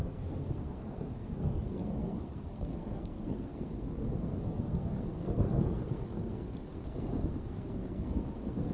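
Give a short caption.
Thunderstorm: thunder rumbling again and again over steady rain.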